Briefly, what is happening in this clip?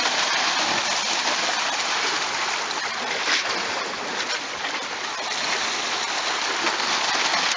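Sea water washing and splashing among the concrete blocks and boulders of a breakwater, a dense, steady hiss of surf in the rocks.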